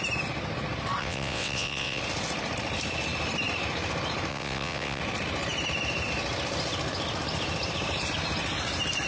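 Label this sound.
bird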